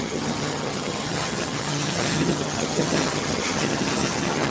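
Wind buffeting the microphone over a steady rush of water and waves, gusting louder around the middle.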